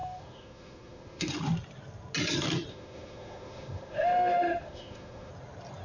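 A metal spoon stirring and scraping greens in a wok, two short scrapes about a second and a half and two and a half seconds in, the second louder. About four seconds in comes a short, half-second pitched cry in the background.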